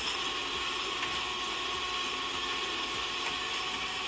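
Heavy tow truck engine running steadily, with a thin steady whine over the rumble.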